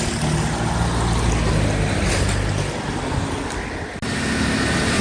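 Wind buffeting the microphone: a steady low rumble that cuts off sharply about four seconds in, giving way to a quieter steady background.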